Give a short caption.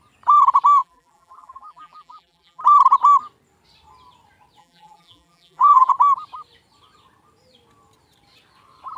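Zebra dove (perkutut) cooing.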